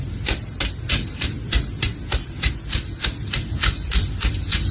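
Machete blade chopping and scraping into dry soil to cut out weeds, short sharp strokes at an even pace of about three a second. A faint steady high-pitched whine runs underneath.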